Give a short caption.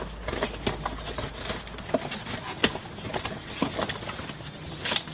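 Cardboard box and its contents being handled and rummaged through: irregular knocks, taps and rustles.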